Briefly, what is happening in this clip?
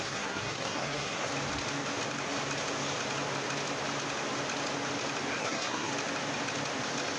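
Milking parlour machinery running: a steady hiss with a low hum underneath, from the milking machines at work on the cows.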